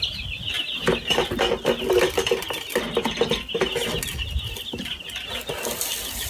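A brooder full of Cornish Cross broiler chicks peeping constantly in a dense chorus of high cheeps. Over it a plastic scoop scrapes and rustles in a bucket of chick feed, mostly in the first half.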